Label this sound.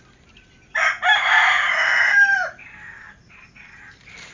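rooster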